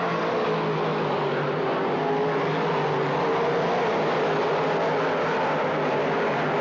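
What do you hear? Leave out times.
Dirt modified race cars running laps on a dirt oval: a loud, continuous din of several race engines that holds steady without breaks.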